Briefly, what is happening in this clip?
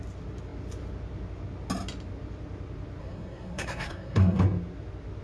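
Knife and dragon fruit knocking and clinking against a ceramic plate as the fruit is peeled by hand.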